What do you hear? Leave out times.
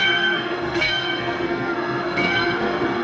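Steam locomotive hauling its coaches slowly along a curve into a station. A steady hum runs throughout.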